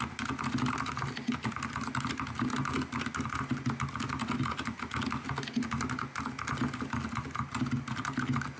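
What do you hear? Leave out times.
Nuphy Halo75 keyboard with TTC Silent Bluish White switches being typed on fast, a quiet, soft, bubbly keystroke sound.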